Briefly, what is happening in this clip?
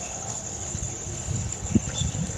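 Steady high-pitched insect chirring.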